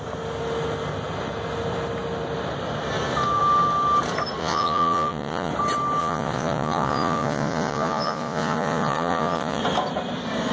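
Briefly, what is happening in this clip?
Link-Belt 210LX hydraulic excavator running, its diesel engine and hydraulics working steadily as the machine moves.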